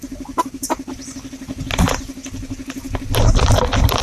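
Small clicks and taps of a knife peeling and cutting shallots on a steel plate, then a louder cluster of knocks and rustling near the end.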